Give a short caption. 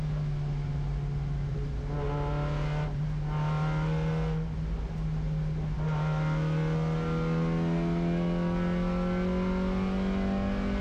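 Spec Miata race car's four-cylinder engine heard from inside its stripped cabin, running hard at high revs. Its pitch climbs slowly as it pulls through a gear.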